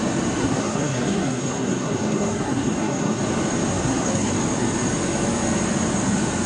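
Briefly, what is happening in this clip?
Francis turbine and generator set running: a steady, even mechanical hum with a thin, constant high whine above it.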